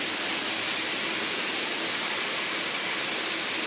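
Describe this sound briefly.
Hop-picking machine running: a loud, steady mechanical rush and clatter from its spiral cleaning rollers and conveyors carrying hop cones and leaves, with no pauses or changes.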